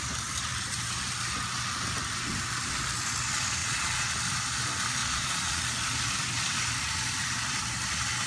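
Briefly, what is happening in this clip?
Several battery-powered Thomas & Friends TrackMaster toy trains running at once on plastic track: a steady whir of small electric motors with the clatter of wheels and cars on the track.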